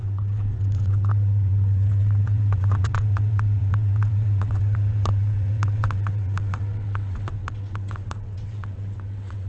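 A steady low hum, with many light, irregular clicks and ticks scattered over it, some in quick clusters.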